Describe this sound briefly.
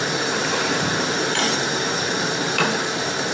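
Pot of water and baking soda boiling steadily while a pretzel is parboiled in it.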